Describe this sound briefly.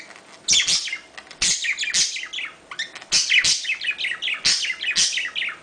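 Budgerigars chattering and warbling rapidly while mating.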